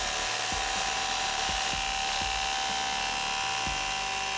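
Ryobi ONE+ HP 18V brushless compact 1/2-inch impact wrench hammering continuously under heavy load as it drives a large lag screw into wood, with a steady whine over the hammering.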